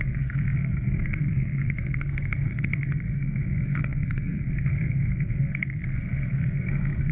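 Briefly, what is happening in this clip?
Steady rumble and fast rattling of a bicycle ridden at speed along a gravel towpath, with wind on the microphone.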